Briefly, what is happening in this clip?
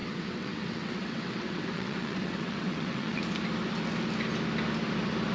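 Dodge W300 dump truck's engine running as the truck drives slowly along a dirt trail, growing louder as it comes closer.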